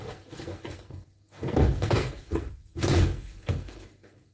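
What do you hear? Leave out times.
Cardboard box and its plastic wrapping being handled and cut open: irregular rustling, scraping and knocks.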